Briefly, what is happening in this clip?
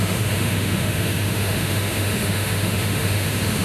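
Tour helicopter in steady cruise, heard from inside the cabin: a loud, even drone of rotor and engine with a strong low hum and a thin steady whine above it.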